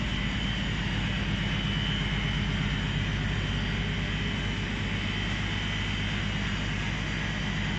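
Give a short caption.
Steady mechanical noise of running motors: a constant high whine over a low hum, unchanging throughout.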